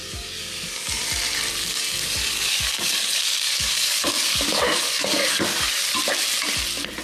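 Washed, still-wet rice sizzling in hot butter in an aluminium pressure cooker as the moisture cooks off, with a metal spoon scraping and clicking against the pot as the rice is stirred.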